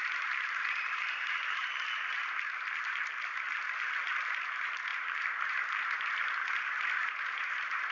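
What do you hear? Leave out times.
Audience applauding steadily.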